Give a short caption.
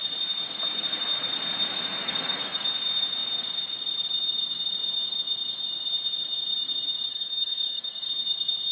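Steady high-pitched insect chorus.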